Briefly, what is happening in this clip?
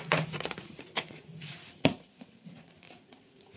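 Sheer curtain fabric rustling and being scratched.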